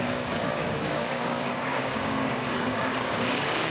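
Engines of several banger-racing cars running and revving together, a steady blend of engine notes with the pitch drifting up and down.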